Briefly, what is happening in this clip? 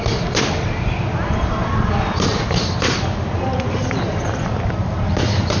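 Boxing gloves smacking focus mitts in quick combinations.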